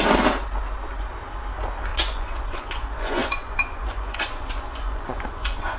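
A person slurping sauce-coated wide liangpi noodles, close to a clip-on microphone: one loud slurp lasting about half a second at the start, then chewing with scattered short wet clicks and smacks.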